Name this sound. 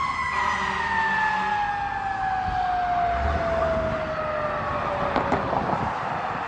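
fire truck siren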